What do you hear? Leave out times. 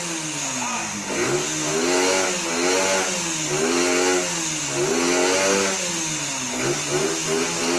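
Honda XR100 dirt bike's single-cylinder four-stroke engine, freshly revived after two decades of sitting, being revved in repeated throttle blips.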